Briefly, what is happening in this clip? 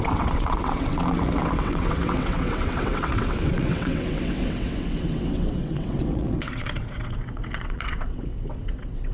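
Fizzy soda poured from a can into a mug with a metal straw in it.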